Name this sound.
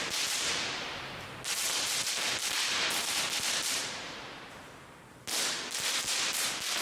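firework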